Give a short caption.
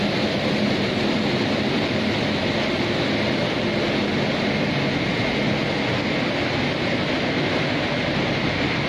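Steady machinery noise of a running wire electroplating line, even throughout, with a low hum and a faint high whine in it.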